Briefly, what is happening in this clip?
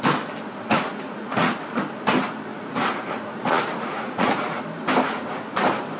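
A person's face bobbing into food on a cloth-covered table in imitation of a feeding flamingo.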